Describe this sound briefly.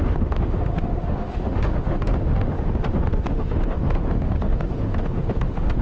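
Passenger train running at speed, heard from on board: steady rushing wind on the microphone over the rumble and rapid clatter of the wheels on the track.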